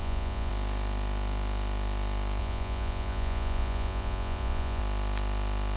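Steady electrical hum with background hiss, a low mains-type drone with its evenly spaced overtones, from the recording setup. A single faint click sounds near the end.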